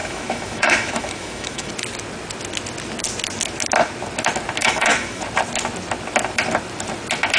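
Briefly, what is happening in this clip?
Flying squirrel gnawing and crunching a nut held in its paws.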